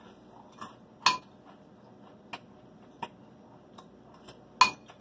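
Metal fork clinking against a glass bowl of salad: a handful of light, irregular clinks, the loudest about a second in and near the end.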